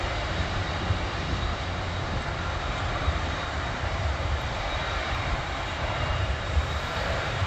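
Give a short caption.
Business jet's turbofan engines at takeoff power.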